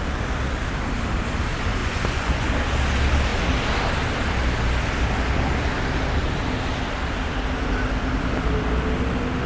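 Steady hiss of traffic on wet city streets in the rain, swelling as a vehicle passes about three seconds in. A faint rising whine comes near the end.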